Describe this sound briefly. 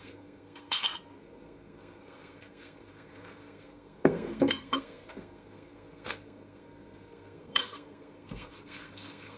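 A clear plastic-handled silicone pastry brush clinking against a glass bowl as it is dipped in the sauce.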